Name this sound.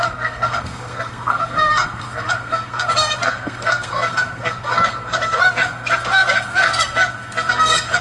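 goose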